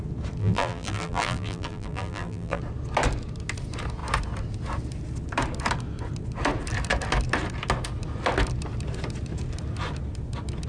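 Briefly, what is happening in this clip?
Plastic snap clips of a laptop's bottom panel clicking and popping as a plastic guitar-pick pry tool is worked around the panel's edge.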